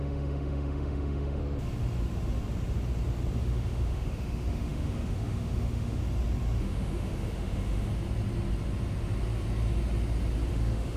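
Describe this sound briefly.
A single-engine light aircraft's piston engine and propeller drone steadily, heard from inside the cockpit.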